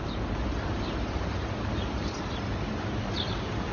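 Small birds chirping, short high falling notes about once a second, over a steady low outdoor rumble.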